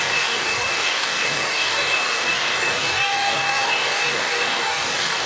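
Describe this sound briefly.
O-gauge three-rail model trains running, with a steady rumble of wheels on metal track and the hum of their motors.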